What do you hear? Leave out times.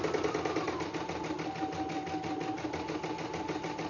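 CNY portable embroidery machine stitching a test design after servicing: a rapid, even needle clatter over a steady motor whine.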